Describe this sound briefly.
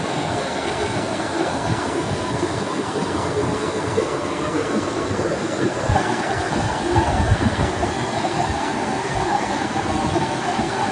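Waterfall: falling water rushing and splashing in one steady, even wash of noise.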